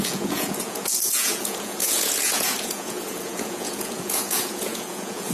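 Knife slitting the packing-tape seal of a cardboard box and the box being handled: several short scratchy rasps of blade, tape and cardboard, with rustling between them.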